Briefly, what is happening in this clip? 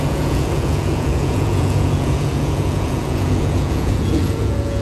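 Diesel locomotive and passenger coaches of a commuter train rolling into the station alongside the platform. The locomotive's engine makes a steady low hum.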